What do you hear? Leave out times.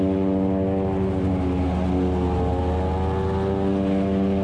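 A silage cutter and the engine driving it, running steadily while green corn stalks are fed in. The engine's drone sags in pitch and recovers several times as it takes load.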